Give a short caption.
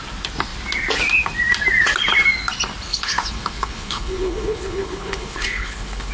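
Birds chirping, with scattered clicks and light knocks from the plastic housing of a cordless worksite radio being handled.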